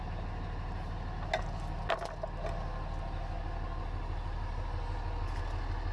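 Dodge Ram 3500's 5.9L Cummins turbo diesel idling steadily. Two sharp knocks come about a second in, the second just over half a second after the first.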